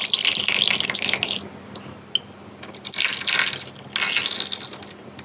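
A thin stream of coffee trickling through a small mesh tea strainer and splashing into tiny stainless-steel cups. It pours in three spells with a pause in the first half, then a few faint clicks near the end.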